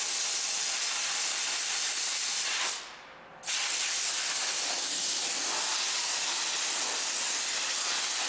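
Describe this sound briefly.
High-pressure steam cleaner's hand wand jetting steam: a loud, steady hiss in long bursts.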